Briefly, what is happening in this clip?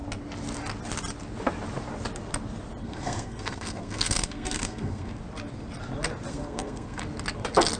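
Poker chips clicking as a player handles them at the table, in scattered short clicks over a faint steady hum.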